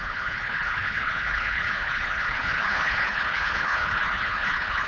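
Street traffic: a pickup truck towing a flatbed trailer drives past, heard as a steady noise that swells about two and a half seconds in and eases off.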